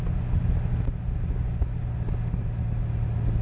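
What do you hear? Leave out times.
Alfa Romeo GTV6's 2.5-litre V6 exhaust heard right at the tailpipe, accelerating hard through the gears. The engine note climbs in pitch and drops sharply at each of three upshifts.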